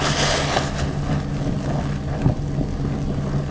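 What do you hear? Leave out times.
A large car-wash sponge squeezed and kneaded by hand in a basin of thick dishwashing-detergent foam: wet squelching and crackling of lather in repeated squeezes, some louder than others. A steady low hum runs underneath.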